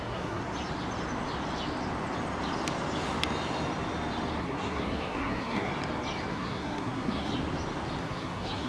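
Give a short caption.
Small birds chirping again and again over a steady low background rumble of city air and wind.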